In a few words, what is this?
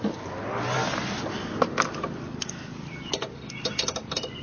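ratchet wrench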